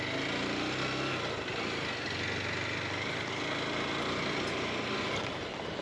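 Motorcycle engine running with a steady note.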